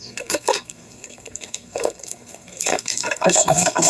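Clear plastic wrapping crinkling and crackling as it is handled and peeled off a plastic toothbrush holder: scattered crackles at first, then denser crinkling over the last second and a half.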